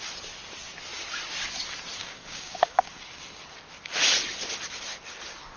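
Rustling of padded jackets and small handling noises as two people shift while seated. Two short, sharp, high squeaks come close together about two and a half seconds in, and a louder rustle follows about four seconds in.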